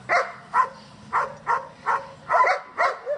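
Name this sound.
dog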